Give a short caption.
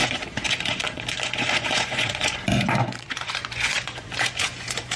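Plastic bag of brownie mix crinkling as it is handled and pulled open, many sharp crackles in quick succession.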